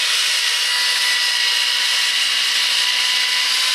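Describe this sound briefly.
Corded electric drill running steadily with a constant motor whine, spinning a foam compounding pad with rubbing compound against a plastic headlight lens to buff out the cloudy haze.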